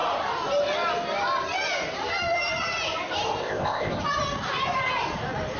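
Many children's voices shouting and calling over one another during play, with a few high-pitched cries.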